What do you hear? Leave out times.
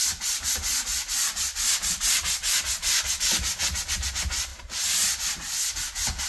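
Hand sanding of a painted wooden frame with a sanding block.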